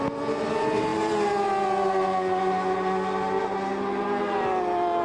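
Racing motorcycle engines at high revs as bikes pass on the circuit, the engine note sagging slowly in pitch and dipping about four and a half seconds in.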